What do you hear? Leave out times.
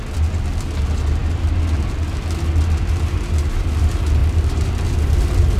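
Road noise inside the cabin of a Jaguar I-Pace electric car driving on a wet road in rain: a steady low rumble with tyre hiss.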